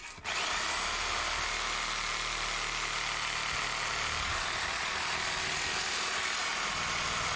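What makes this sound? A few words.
power tool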